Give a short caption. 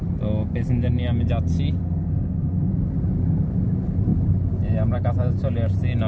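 Steady low drone of a car's engine and road noise heard from inside the cabin while driving.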